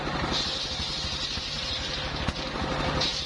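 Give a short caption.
Homemade circular sawmill driven by a single-cylinder stationary diesel engine, running steadily while its large blade rips along a long log, a high saw whine over the engine.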